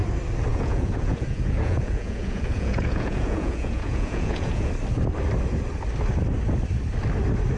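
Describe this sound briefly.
Wind buffeting an action camera's microphone on a fast mountain-bike descent, with the steady rush of knobby tyres on a dirt trail and frequent knocks and rattles of the bike over bumps.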